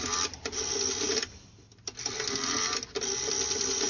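The rotary dial of a GPO 332 Bakelite telephone is turned and whirs back three times, ticking out its pulses as 1471 is dialled.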